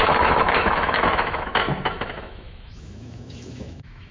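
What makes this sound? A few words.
dominoes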